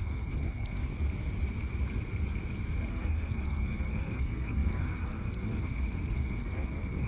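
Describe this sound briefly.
Night chorus of crickets, a steady high-pitched trill that never breaks, with a fainter, lower trill underneath.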